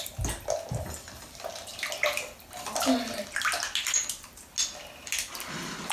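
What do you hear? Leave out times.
Bathwater sloshing and splashing in a tub as a child moves and dips a toy boat, with scattered light knocks at irregular moments.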